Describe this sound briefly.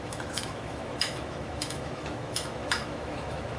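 A metal spoon clinking and scraping against a small ceramic bowl as ginger-garlic paste is scraped out of it.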